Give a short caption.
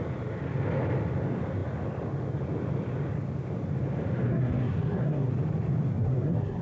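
Lava fountain erupting in Kilauea's summit crater: a steady, rumbling roar of gas-driven spatter that swells now and then.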